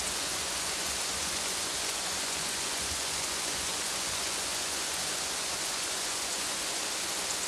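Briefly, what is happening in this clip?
Steady rain falling on broad plant leaves, an even hiss of drops.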